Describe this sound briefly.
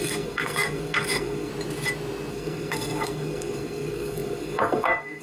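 Dishes knocking and clinking as a small bowl is tapped and scraped against a mixing bowl, emptying melted butter into the arepa flour.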